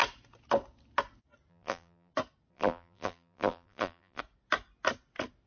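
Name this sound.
hatchet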